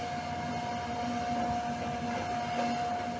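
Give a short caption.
Demolition excavator working a building with its demolition attachment, its engine and machinery giving a steady drone with a held whine over it.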